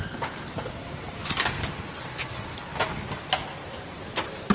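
Irregular knocks and clatter from roofers tearing off old wood shingles with hand tools, a few seconds apart, with a sharp knock near the end the loudest.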